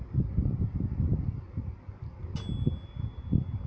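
An appliance's timer beep about two and a half seconds in, a steady high tone lasting just over a second, signalling that the food is done. Faint low rumbling runs underneath.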